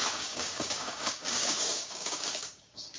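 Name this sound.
handling noise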